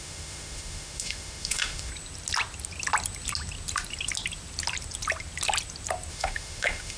Sound effects > Human sounds and actions
Sound of splashing of water in a full sink basin.
Wet, Water, Splashing, Liquid, Sink, Splash